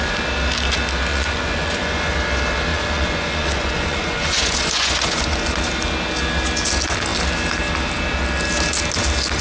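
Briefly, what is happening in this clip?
Rolled PEX water line being handled and dragged over sandy ground.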